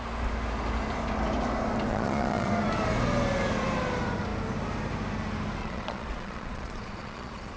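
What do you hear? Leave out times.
Diesel buses driving past.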